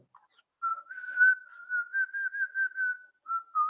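A man whistling softly to himself: a single thin tune that wavers in small steps around one pitch, with a brief break about three and a half seconds in.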